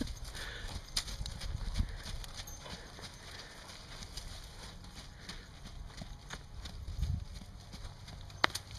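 Hoofbeats of a Thoroughbred gelding moving loose around a pen: dull, irregular thuds of hooves on soft dirt and straw, heaviest near the end.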